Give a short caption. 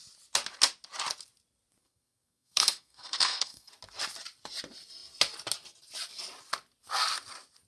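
Hands handling a plastic DVD case and its disc: an irregular run of clicks, snaps and short scraping rustles as the case is worked open and the disc is taken off its hub and pressed onto a portable DVD player's spindle.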